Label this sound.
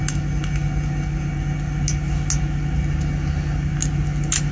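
lock pick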